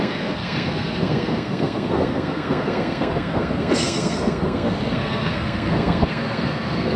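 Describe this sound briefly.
Jet engines of a four-engine Airbus A380 airliner running as it rolls along the runway: a steady jet noise with a faint high whine.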